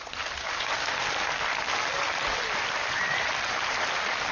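A large audience applauding, the clapping swelling over the first second and then holding steady.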